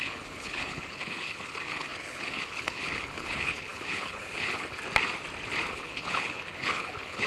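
Footsteps of a column of men marching in step with shouldered muskets, a regular scuffing crunch a little under two steps a second. Two sharp clicks of gear stand out partway through.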